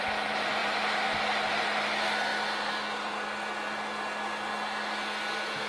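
Modified West Bend Poppery hot-air popcorn popper roasting coffee beans: its blower runs steadily, a rush of hot air with a low hum, easing slightly about halfway through. The beans are at the light-cinnamon stage and have not reached first crack.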